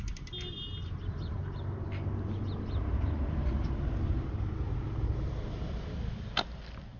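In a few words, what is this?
pickaxe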